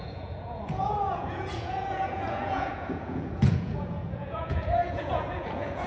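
Players' shouting voices in a large indoor soccer hall, with the thud of a soccer ball being kicked, one sharp strike about three and a half seconds in standing out as the loudest sound and a few lighter knocks around it.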